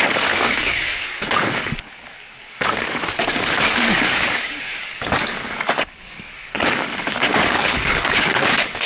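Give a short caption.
Mountain bike tyres skidding and roosting through loose dirt and leaves on fast trail descents: bursts of spraying, crunching dirt noise with knocks from the bike, in a run of separate passes that cut off and start again suddenly several times.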